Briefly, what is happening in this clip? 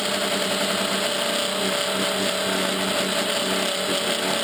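Small FPV quadcopter's electric motors and propellers, heard from the onboard GoPro, buzzing steadily in fast flight, the pitch drifting a little as the throttle changes.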